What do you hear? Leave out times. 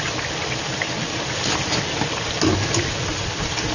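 Battered potato pakoras deep-frying in hot oil in a wok, a steady sizzle.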